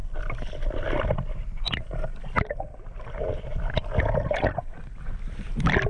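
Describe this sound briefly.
Water gurgling and bubbling against a submerged action camera, with frequent clicks and knocks.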